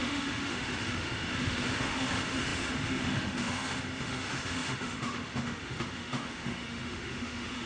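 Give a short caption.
Loaded coal train's open freight wagons rolling past on the rails: a steady rumble of wheels on track, with knocks and clatter over the rail joints and a few brief, high wheel squeals.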